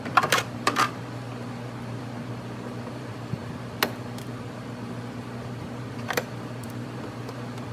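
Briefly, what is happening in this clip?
Scattered sharp clicks and taps of a plastic fender duct piece being handled and fitted into a car's front fender.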